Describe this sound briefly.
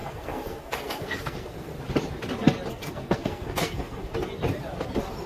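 Passenger train running, heard from an open coach door: a steady rumble with irregular sharp clacks of the wheels over rail joints.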